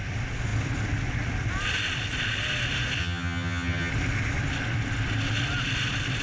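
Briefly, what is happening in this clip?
A moving car's steady road and wind noise, picked up by a camera over the bonnet: a low rumble with a hiss above it that fades and returns a few times.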